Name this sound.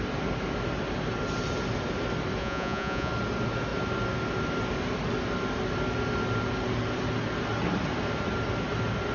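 factory machinery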